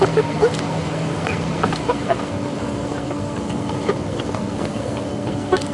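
Young chickens clucking softly, with sharp pecking taps in a cluster near the start and another near the end. A steady low hum runs underneath.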